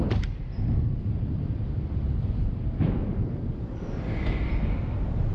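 BMX bike riding skatepark ramps: a steady low rumble of rolling tyres, with a couple of sharp knocks just after the start and a thump about two and a half seconds in.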